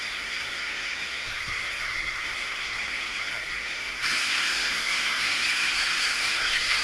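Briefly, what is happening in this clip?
Steady rush of an underground cave stream.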